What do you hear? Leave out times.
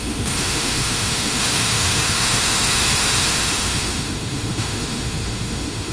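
Water spray hissing from a nozzle as banana bunches are washed.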